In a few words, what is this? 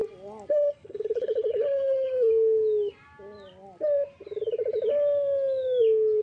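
dove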